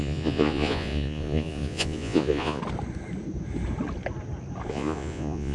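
Topwater frog lure being popped back on a baitcasting reel: scattered sharp clicks and small pops over a low steady rumble, the sharpest click about one and a half seconds in.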